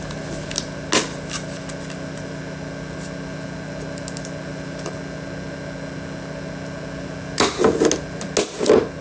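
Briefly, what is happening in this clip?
Small plastic cosmetic containers handled, with scattered clicks and taps.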